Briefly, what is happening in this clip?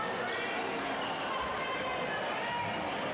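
Crowd of spectators chattering in a school gymnasium: many overlapping voices, steady and echoing in the hall.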